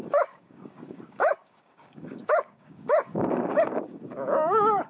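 Dog vocalising: four short, sharp yips about a second apart, then a longer, wavering, whining call near the end.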